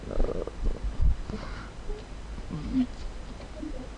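Low muffled rumbling and a soft thump about a second in, picked up on a voice-call microphone, with faint brief murmurs of hesitation.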